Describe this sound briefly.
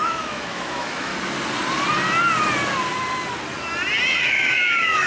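Domestic cat yowling in a standoff with another cat.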